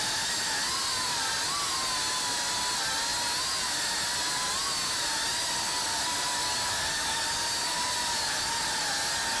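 FPV quadcopter's electric motors and propellers giving a loud, steady high-pitched whine over a rushing hiss. The pitch dips and rises slightly as the throttle changes.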